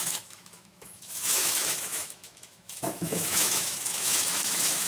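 Clear plastic sleeve around a solar panel briefcase rustling and crinkling as the panel is dragged out of its box, in two long stretches with a short break between them.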